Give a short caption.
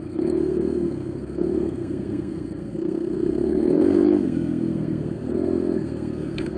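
Four-stroke enduro dirt bike engine being ridden, revs rising and falling continually as the throttle is worked, with occasional sharp clacks.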